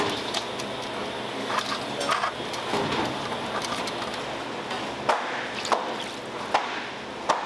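Water running and splashing into a stainless steel bowl. In the last few seconds there is a series of sharp knocks, one every second or less.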